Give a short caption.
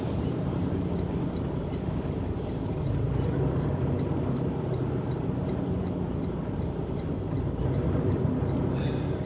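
Cabin noise of a vehicle driving on a rain-soaked highway.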